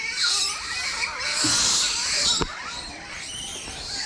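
High, short animal squeaks and chirps, with a burst of crisp rustling about one and a half seconds in.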